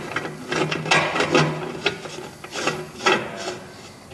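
Brass pipe fitting being turned by hand onto a threaded nipple in a metal burner pan: metal-on-metal scraping of the threads with a few sharp clicks, the loudest about a second in.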